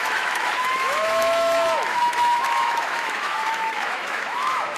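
Audience applauding and cheering, with several long, drawn-out whoops over the clapping.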